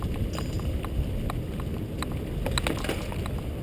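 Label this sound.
mountain bike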